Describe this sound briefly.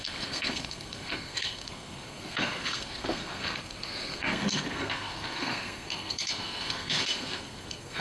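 Scattered taps, clicks and rustles of handling and movement, irregular and with no rhythm.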